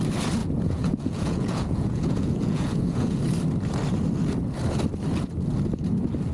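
Wind buffeting a helmet camera's microphone in a steady low rumble while skiing downhill at speed, with the hiss and scrape of skis on packed snow.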